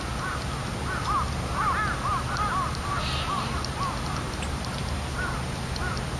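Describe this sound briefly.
Oriental greenfinch twittering softly.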